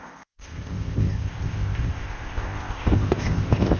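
Wind buffeting the microphone of a GoPro Hero5 Session: a loud, steady low rumble that starts abruptly after a cut about half a second in.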